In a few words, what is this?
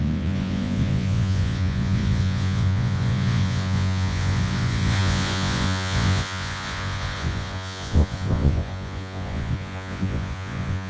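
wind and water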